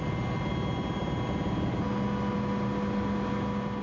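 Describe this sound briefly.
Steady drone of an aircraft's engines heard from on board.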